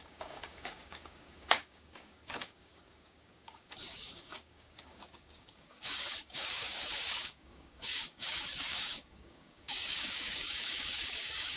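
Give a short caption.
Light clicks and knocks of parts being handled.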